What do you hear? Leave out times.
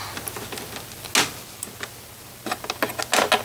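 Hard plastic toy pet figures and toy furniture tapping and clacking on a plastic dollhouse floor as they are moved by hand.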